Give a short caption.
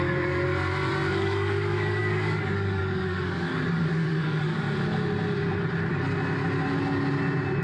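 Race car engine heard from inside its caged cockpit at racing speed.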